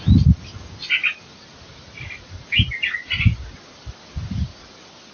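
Bulbuls at the nest giving short, soft chirps in small clusters several times, the busiest run about two and a half seconds in, with a few low thumps.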